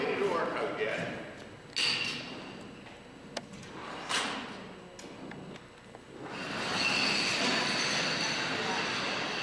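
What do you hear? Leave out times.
Indistinct chatter in a large hall, with floor shuffleboard discs sliding across the wooden floor and a few sharp knocks as discs strike.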